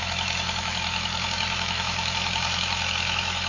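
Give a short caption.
Skid steer engine running steadily as the machine drives across the grass carrying a cultivator on its forks.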